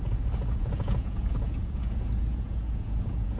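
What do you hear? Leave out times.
Car driving, with a steady low road and engine rumble and a few light knocks from the road.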